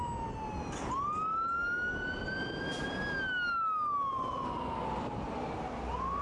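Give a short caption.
A fire engine's siren wailing.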